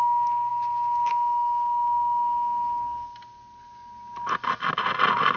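A 1960s General Electric C-510a tube clock radio's speaker plays a steady high test tone picked up from a signal generator. The tone fades out past the middle. About a second later it breaks into irregular crackling static as the chassis parts are handled, which points to crusty tube sockets.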